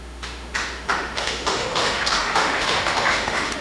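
Audience clapping: a few claps about half a second in, filling out into steady applause.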